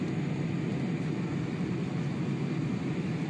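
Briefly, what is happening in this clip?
Steady cabin noise of a Boeing 747 on landing approach with flaps extended: engines and rushing airflow heard from inside the cabin as a low, even rumble.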